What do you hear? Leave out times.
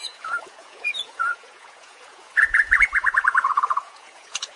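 White-rumped shama (murai batu) singing: a varied run of short whistled notes and quick rising slurs.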